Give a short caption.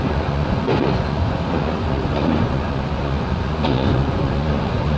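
Electric commuter train running along the line, heard from inside the car: a steady rumble and hum of the running gear.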